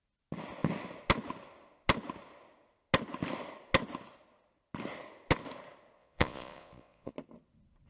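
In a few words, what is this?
pistol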